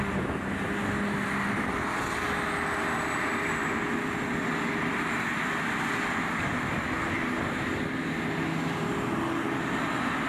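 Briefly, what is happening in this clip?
Claas Jaguar 870 forage harvester and the tractor alongside it working a grass swath, a continuous machinery drone with a strong steady hum.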